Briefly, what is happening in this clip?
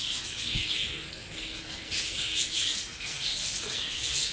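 A colony of budgerigars chattering, a continuous high twittering and chirping.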